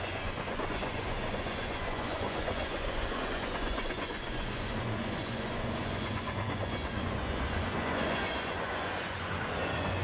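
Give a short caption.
Freight cars rolling past close by.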